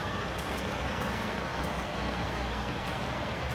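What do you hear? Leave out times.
Semi truck's diesel engine running at a low, steady idle while the tractor-trailer backs slowly.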